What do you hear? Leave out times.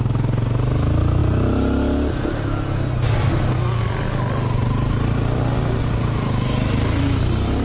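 Honda CBR125R's single-cylinder four-stroke engine being ridden slowly in low gear, revving up and easing off over and over as the bike comes out of tight turns.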